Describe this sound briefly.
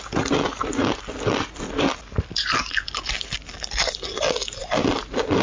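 Refrozen ice chunks coated in green powder being bitten and chewed close to a clip-on microphone: a continuous stream of crisp, rapid crunches.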